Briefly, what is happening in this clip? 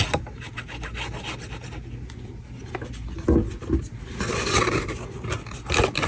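Stiff cardstock box pieces being handled, folded and pressed together by hand: scattered rustles, rubs and scrapes of paper with small sharp taps.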